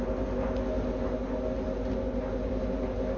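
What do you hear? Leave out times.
Rubber-tyred Taipei Metro Wenhu line train running along its elevated concrete guideway: a steady hum of tyres and traction motors with a whine on top.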